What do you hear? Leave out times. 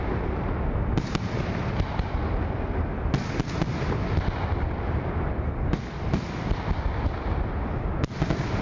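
Aerial firework shells bursting in a dense, continuous barrage: deep booms run together.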